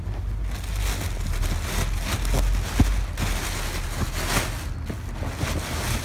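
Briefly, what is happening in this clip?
Thin plastic carrier bag rustling and crinkling in uneven bursts as it is pulled off a cardboard shoebox.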